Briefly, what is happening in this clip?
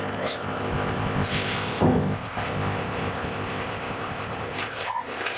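Tractor engine running under load.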